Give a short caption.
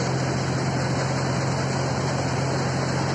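Diesel engine of a John Deere tractor-mounted mini harvester running steadily under load while it cuts paddy.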